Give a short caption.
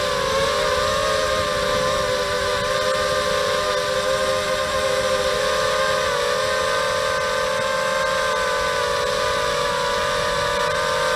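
Brushless motors and propellers of a 250-size FPV racing quadcopter, heard close up from its onboard camera: a steady, several-toned whine with a hiss of propeller wash. The pitch wavers a little as the throttle changes.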